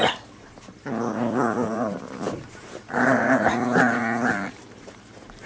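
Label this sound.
dog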